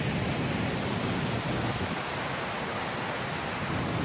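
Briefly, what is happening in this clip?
Waterfall water rushing in a steady, even hiss.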